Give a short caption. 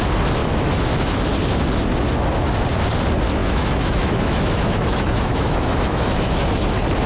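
Strong wind buffeting a board-mounted camera microphone, over the rush and slap of water under a windsurf board moving fast through choppy sea.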